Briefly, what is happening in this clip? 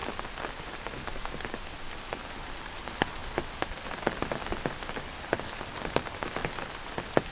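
Steady rain falling, with many single drops tapping close by and a few denser clusters of louder drips.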